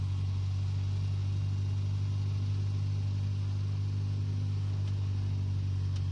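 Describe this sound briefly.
Cessna 150's four-cylinder Continental O-200 engine and propeller running at low taxi power, heard from inside the cockpit.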